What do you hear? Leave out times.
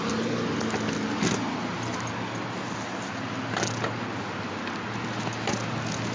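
Bicycle riding along paved footpaths: a steady rolling and wind noise with several sharp knocks and clicks from the bike and its mount over bumps.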